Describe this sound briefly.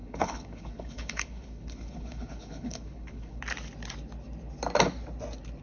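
Cardstock pieces being handled and pressed together on a paper work sheet: light rustling and scraping, with a few sharper taps and clicks.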